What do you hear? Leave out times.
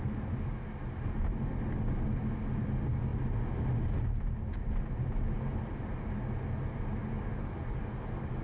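Inside the cabin of a 2014 Volkswagen Passat 1.8T under way: a steady low rumble of the turbocharged four-cylinder engine and the tyres on the road.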